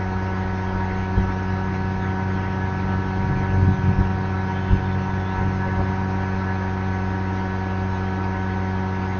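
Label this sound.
mains hum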